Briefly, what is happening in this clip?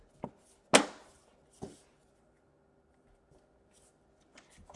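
Scattered clicks and knocks of hands pressing and handling a laptop's aluminium bottom cover on a desk, seating it into place.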